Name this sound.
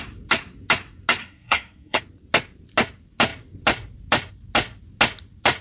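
hammer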